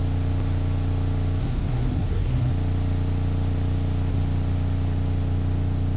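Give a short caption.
Steady low electrical hum with tape hiss and no program sound: the silent audio track of an analogue videotape transfer.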